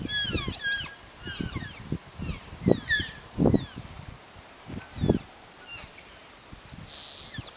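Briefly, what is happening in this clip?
Elk cows and calves chirping and mewing to each other.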